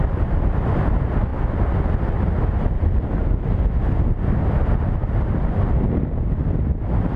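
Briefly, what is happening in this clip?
Steady wind rush on the microphone of a camera on a moving motorcycle, with the motorcycle's engine and road noise underneath.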